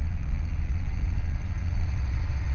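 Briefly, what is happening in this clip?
Dodge Challenger SRT Hellcat's supercharged 6.2-litre HEMI V8 idling with a steady, deep note.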